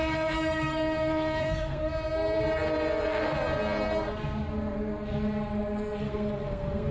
Panchiao Government Organization - Temple festival parade
Temple festival parade, A variety of traditional performances, Binaural recordings, Zoom H6+ Soundman OKM II
16 November 2013, 18:16